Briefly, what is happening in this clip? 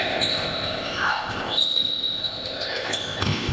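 Indoor volleyball in a large, echoing gym hall: players' voices calling out.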